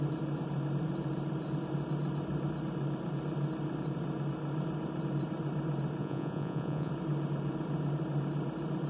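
Diesel engine of a Case 580ST backhoe loader idling steadily, a constant low hum with no change in revs.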